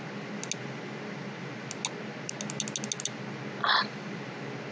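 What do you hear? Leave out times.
Sharp clicks from a computer's keys or mouse buttons, scattered singly and in quick runs of four or five.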